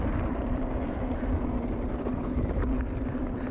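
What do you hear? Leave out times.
Mountain bike riding along a rough dirt trail: wind buffeting the on-bike camera's microphone over the rolling of knobby tyres on gravel, with a steady hum underneath and a few sharp knocks from bumps in the trail.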